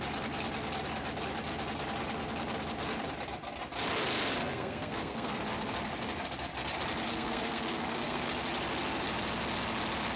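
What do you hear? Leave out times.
The big engine of a Chevrolet Malibu drag car runs loud and lumpy, revving up and down in blips.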